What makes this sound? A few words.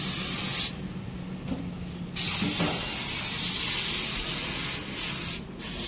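spray gun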